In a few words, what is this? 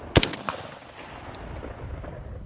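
rifle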